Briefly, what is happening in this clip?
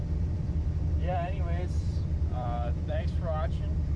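Steady low drone of a New Holland TR88 combine running, heard from inside its cab.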